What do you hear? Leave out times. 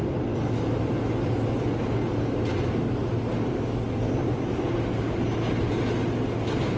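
R160 subway car running through the tunnel, heard from inside the car: a steady rumble of wheels on rail, with a few sharp clacks from the track.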